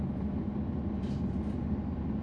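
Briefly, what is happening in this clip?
Cummins ISL9 inline-six diesel engine of a NABI 40-SFW transit bus running steadily, heard from inside the bus.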